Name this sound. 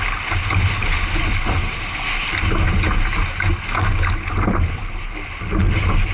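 rowing boat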